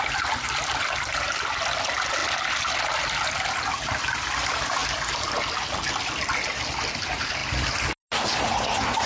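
Water trickling steadily in a small, shallow brook. The sound drops out for a moment about seven and a half seconds in.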